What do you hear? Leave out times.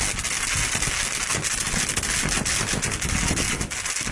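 Electric arc on a high-voltage transmission line, crackling loudly in a dense rapid run of sharp cracks.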